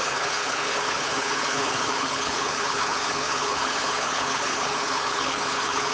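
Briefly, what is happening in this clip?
ECOVACS DEEBOT N20 PRO PLUS robot vacuum running steadily at one of its suction power settings, its suction motor giving an even whir with a faint hum, run so that its noise level can be heard.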